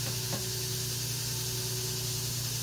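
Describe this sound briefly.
Grizzly 2x72 belt grinder running steadily with a worn 36-grit belt while an AEB-L stainless steel knife blank is ground on it. The grinding hiss comes in briefly early on.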